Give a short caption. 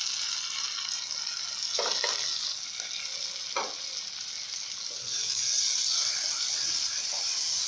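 Chopped tomatoes and green chillies sizzling in hot oil with sliced onions; the sizzle swells as they land. A wooden spatula stirs them, knocking and scraping against the pan a few times.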